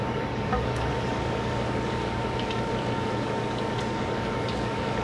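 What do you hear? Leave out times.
Garlic cloves frying in oil in a pan on an induction cooktop: a steady sizzle over the cooktop's constant hum.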